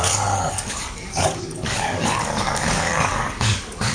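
Two dogs play-fighting, the puppy growling steadily in a low voice, loudest in the first second, over the scuffling of their bodies and paws on a wooden floor.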